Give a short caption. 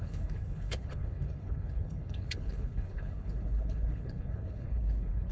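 Low, steady rumble of a car driving at town speed, heard from inside the cabin, with scattered sharp clicks and small rattles at irregular moments.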